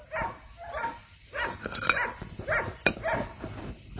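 German Shepherd giving a string of short whines and yips, about two a second.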